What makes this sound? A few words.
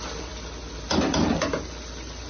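sizzling pot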